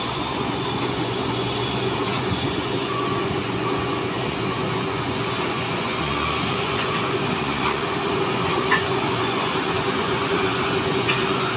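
Steady mechanical drone of airport apron traffic, with aircraft and ground-service vehicle engines running and holding one steady tone. A faint, evenly repeating beep from a ground vehicle sounds for a few seconds mid-way.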